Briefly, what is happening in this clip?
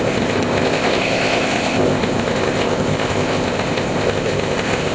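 Yamaha 750 two-stroke racing motorcycle heard from on board at racing speed: the engine note climbs under acceleration and drops sharply at each gear change, several times.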